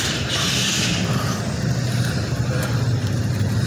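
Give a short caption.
A car engine idling steadily in a low hum.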